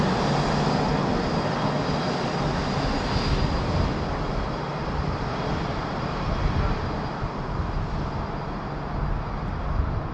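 Boeing 787-9 jet engines at taxi power: a steady rush with a thin high whine, fading slowly as the airliner taxis away.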